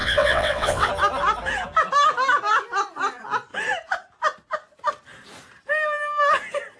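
A person laughing in short repeated bursts.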